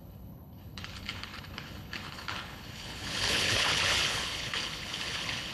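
A felled tree going over: the trunk cracks and snaps in sharp pops from about half a second in, then a rushing crash swells as the crown sweeps through neighbouring branches and hits the ground, loudest about three and a half seconds in, and trails off with a few last cracks.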